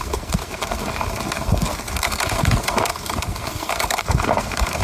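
Baby stroller rolling along a forest trail: the wheels rumble and rattle with many irregular sharp clicks and knocks, over the walker's footsteps.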